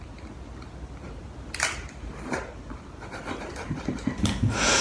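Thin plastic film wrapper crinkling in the hand: a brief crackle about two seconds in, then a longer, louder run of crinkling near the end.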